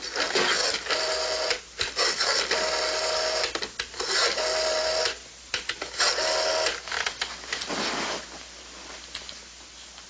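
Rotary telephone dial being turned and whirring back again and again as a number is dialed, each return a short buzzing whirr; it goes quiet about seven and a half seconds in.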